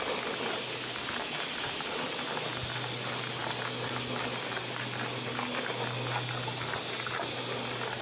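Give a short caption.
Footsteps walking along a sandy, leaf-littered trail.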